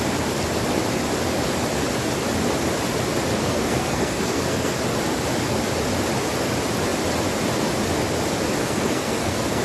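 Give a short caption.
Stream water rushing steadily over small rocky cascades into a pool, a constant full rushing sound without breaks.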